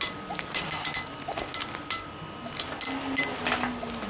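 Ratchet of a torque wrench clicking in short, irregular strokes as crankcase nuts are tightened.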